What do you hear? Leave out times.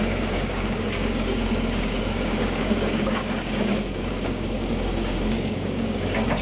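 Backhoe engine running steadily at a constant speed.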